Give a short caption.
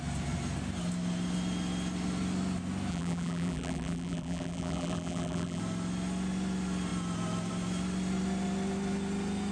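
Race car engine heard from inside the cabin while lapping.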